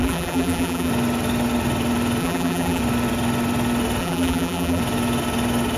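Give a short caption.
16mm film projector running: a steady mechanical hum with one strong low tone over an even whirring hiss, unchanging throughout, with no game sound.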